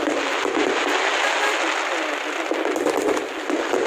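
Fireworks display going off in sharp cracks and pops, a cluster in the first second and another about three seconds in, over steady background noise.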